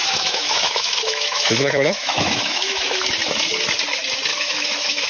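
Small splashes and wet slaps of fish being pulled from a net in shallow muddy water, a steady crackle of dripping and splashing. A short voice is heard about one and a half seconds in.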